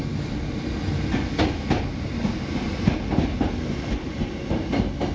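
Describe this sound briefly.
Hakone Tozan Railway electric train running on its track, a steady low rumble with irregular sharp clicks from the wheels over the rail joints, heard from inside the cab.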